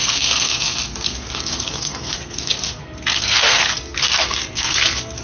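Clear plastic packing bag crinkling and rustling as it is handled and pulled off a figurine, in a series of irregular rustles, the loudest about three and a half seconds in.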